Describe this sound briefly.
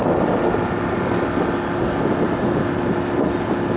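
Mercury 5 hp outboard motor running at a steady cruising speed, pushing a 27-foot sailboat. Gusty wind buffets the microphone in repeated surges and at times covers the motor.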